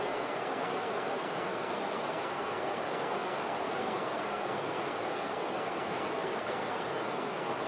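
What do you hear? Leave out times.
Fast-flowing mountain river rushing over boulders and cobbles in a steady, even rush of white water, with no separate splashes standing out.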